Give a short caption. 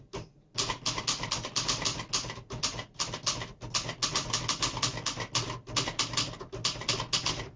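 A 1960s Royal Mercury portable manual typewriter being typed on fast.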